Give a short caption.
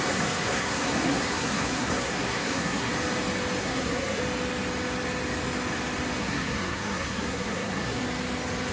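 Horizontal hydraulic baler running: a steady mechanical hum with a steady mid-pitched whine.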